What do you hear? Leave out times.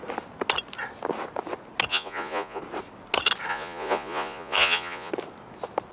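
Double-bit axe chopping a fishing hole in river ice.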